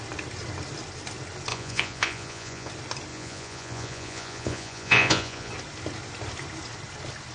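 Zucchini pulp cooking in olive oil in a stainless steel pot, a faint steady sizzle, with a few light spoon clinks and, a little past halfway, a louder scrape as the pot is stirred with a wooden spoon.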